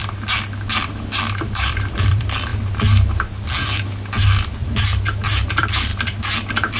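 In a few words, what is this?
ratchet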